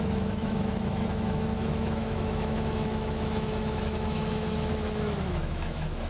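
Volvo B9TL bus running, heard from inside the upper deck, its engine cooling fan giving a steady hoover-like whine over the engine and road noise. The whine steps down in pitch about five seconds in.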